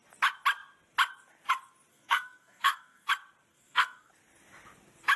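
Bearded collie barking hard, nine sharp barks spread over about five seconds, the first two in quick succession.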